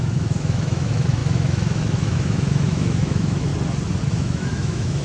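Steady low rumble of background noise, with a single sharp click near the end.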